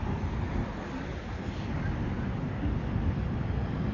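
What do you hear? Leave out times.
Steady city road traffic.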